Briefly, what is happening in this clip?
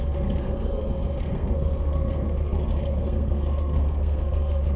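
AnsaldoBreda driverless metro train running at steady speed through a tunnel, heard from inside: a deep, steady rumble of wheels on rail with a steady whine over it.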